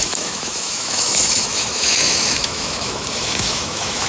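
Shallow water trickling through a woven bamboo fish trap set in a small paddy-field channel, a soft steady hiss with a few faint ticks near the start.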